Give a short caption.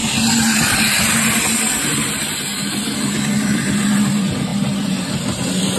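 A small Lionel O-gauge motorized rail vehicle running along three-rail track, a steady mechanical whirring hum with hiss.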